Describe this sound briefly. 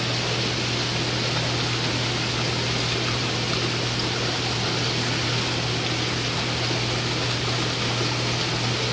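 Steady rush of running water from an aquarium filtration system, with a low steady hum underneath.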